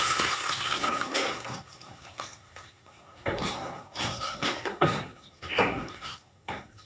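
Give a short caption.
Eggs sizzling in an oiled frying pan while a spatula scrapes and turns them, with a few clinks of the utensil on the pan.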